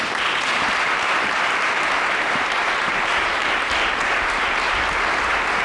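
Audience applauding, breaking out suddenly just after the start and holding as dense, steady clapping.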